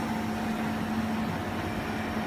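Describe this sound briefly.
Steady hum and hiss of a small laser cutting machine running.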